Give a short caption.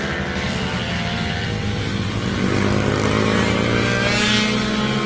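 A pack of racing scooters rounding a corner, several small engines at high revs at once. Their overlapping notes fall and rise in pitch as the riders ease off into the bend and accelerate out of it.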